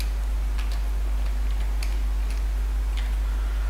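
Scattered single computer keyboard keystrokes, a few faint clicks at irregular intervals while code is typed, over a steady low hum.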